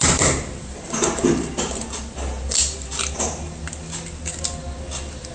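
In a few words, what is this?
egg cracking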